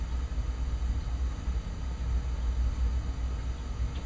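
A steady low rumble with a faint hiss over it and no distinct events: background noise in the room or from the recording.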